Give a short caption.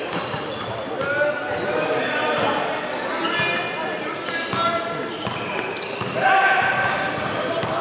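Basketball game in a gym hall: a basketball bouncing on the hardwood court among echoing voices of players and spectators, with no clear words.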